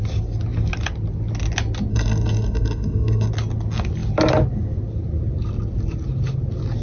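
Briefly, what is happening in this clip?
Hands handling and pressing small craft pieces onto a plaque on a wooden table while gluing: scattered light clicks, taps and rustles.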